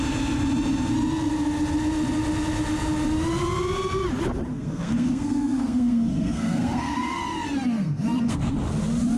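Racerstar BR2205 2300kv brushless motors and 5-inch propellers of a racing quadcopter whining, heard from the onboard camera. The pitch holds steady for about five seconds, then falls sharply and swings up and down with the throttle, dipping low about eight seconds in before climbing back.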